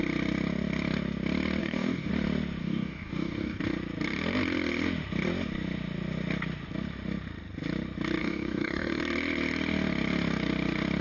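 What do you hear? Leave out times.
Dirt bike engine revving up and down, the pitch rising and falling as the rider works the throttle.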